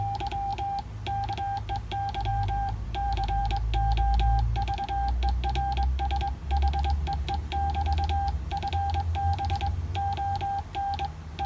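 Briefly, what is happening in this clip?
Morse code sent by hand on a Begali Spark straight key: the Icom IC-725's CW sidetone, a single steady beep, keyed on and off in dots and dashes, with the light clicking of the key's contacts under each element.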